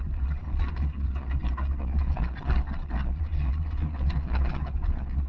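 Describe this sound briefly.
Wind rumbling on the microphone of a GoPro mounted on a moving bicycle, with frequent short clicks and rattles.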